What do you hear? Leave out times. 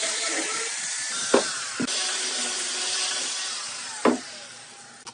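Angle grinder with an abrasive disc sanding the edge of a wooden slab: a steady motor whine with the hiss of abrasion on wood, broken by a few sharp knocks.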